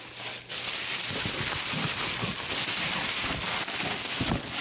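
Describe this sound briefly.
Plastic wrapping crinkling and rustling as a wrapped bust is pulled out of a cardboard shipping box, with a few knocks and bumps of handling.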